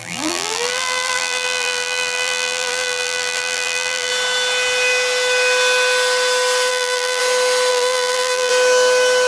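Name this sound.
router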